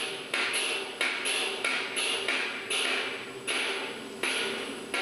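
Hammer blows on wood and on metal, played back from two looping videos through screen speakers: a steady run of sharp knocks, about two a second, the two hammers overlapping in a slightly uneven rhythm.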